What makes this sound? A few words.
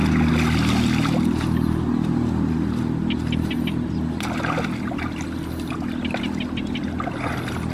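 engine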